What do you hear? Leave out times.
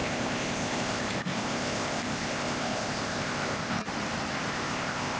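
A tractor-trailer fire burning, heard as a steady dense noise mixed with running fire-engine motors.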